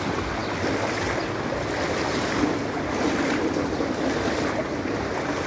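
Floodwater sloshing and splashing steadily as someone wades through shallow water covering a street.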